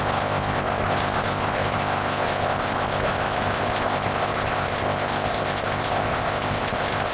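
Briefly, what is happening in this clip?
Heavy rain falling steadily: a dense, even hiss of countless drops that neither builds nor eases.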